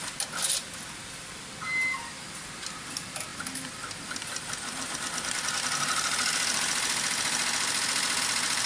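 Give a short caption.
Multi-needle embroidery machine stitching at speed on a cylinder attachment, a steady rapid mechanical running.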